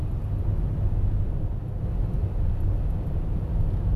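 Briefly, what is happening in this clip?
Road and engine noise inside a moving car's cabin.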